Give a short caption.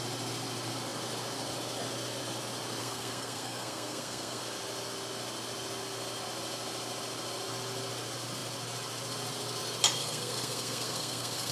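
Large gear-head metal lathe running steadily with a constant hum.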